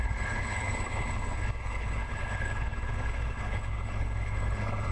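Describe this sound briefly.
Aérospatiale Gazelle helicopter's Turbomeca Astazou turbine and rotor running steadily and loud, a deep rumble under a high turbine whine.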